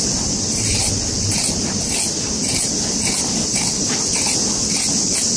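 Dressmaking shears snipping through denim: faint, even cuts, about two a second.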